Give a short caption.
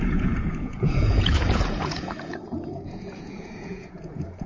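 Underwater water noise picked up by an underwater camera: a steady low rumble.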